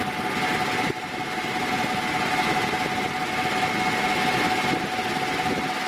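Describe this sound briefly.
Mondial Turbo Force 8, 50 cm, eight-blade, 150 W electric fan running at top speed: a steady rush of air with a constant whine underneath.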